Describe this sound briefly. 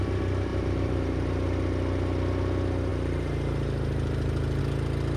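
Case 1816C skid steer's gas engine running steadily at idle on half choke.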